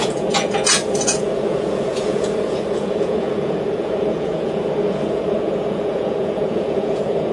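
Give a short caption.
Hot steel bar clamped in a bench vise being twisted with blacksmith's tongs.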